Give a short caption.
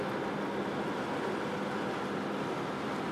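Steady road and engine noise of a car driving, heard from inside the cabin, with a low steady hum and a few faint ticks.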